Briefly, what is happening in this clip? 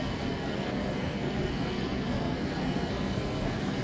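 Steady rush and hum of a Shinkansen station platform around standing E7/W7 series trains, with a low steady hum throughout.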